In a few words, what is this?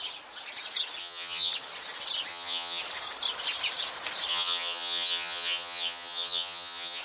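frog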